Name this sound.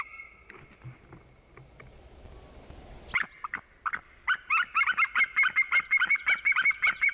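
eagle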